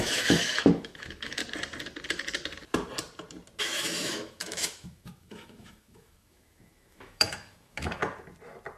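Metal miter gauge parts being handled and fitted together on a plywood workbench: rubbing and scraping of the aluminium fence and bar against wood, then a sharp click and a few light knocks late on as the fence is seated on the gauge head.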